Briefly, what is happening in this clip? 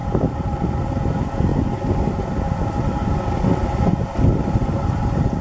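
Wind buffeting the microphone, an uneven low rumble that gusts and dips, with a faint steady hum above it.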